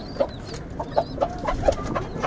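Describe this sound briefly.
Pigeons cooing and calling in a wooden loft, with busy higher chirping calls mixed in and a few dull thumps spread through.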